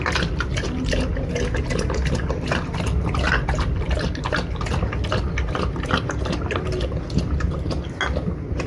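A Labrador lapping and licking runny egg from a small ceramic bowl: quick, irregular wet laps, with the bowl clinking and knocking on the floor. A sharper click comes near the end.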